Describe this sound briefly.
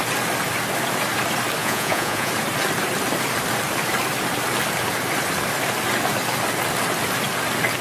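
Loud, steady rain sound used as the masking track of a subliminal audio, which covers quietly layered affirmations.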